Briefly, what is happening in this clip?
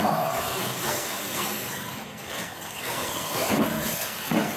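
Radio-controlled monster truck's motor whining up and down as it drives and jumps, with its tyres scrubbing the concrete and a few knocks as it lands on and hits wooden ramps.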